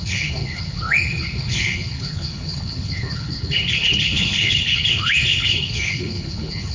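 A bird calling outdoors: two short rising whistles about a second in and again past five seconds, with a burst of chatter between them. Underneath runs a steady high-pitched pulsing buzz and a low rumble.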